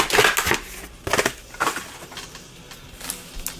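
Wrapped Panini Select Soccer card packs handled and set down: short plastic-wrapper crinkles and light taps, a few at a time, thinning out in the middle.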